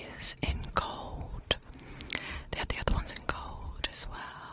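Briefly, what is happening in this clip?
Soft whispering very close to a microphone, with wet mouth clicks and several low puffs of breath on the mic.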